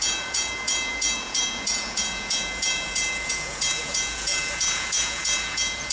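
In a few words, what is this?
crossing bell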